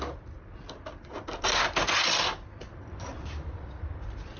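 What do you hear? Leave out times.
Light metallic clicks and clinks from steel strap clips being slid and snapped onto a galvanized octagonal roller-shutter tube.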